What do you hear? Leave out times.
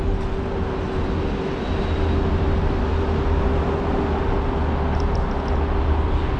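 Scooter running at a steady cruising speed.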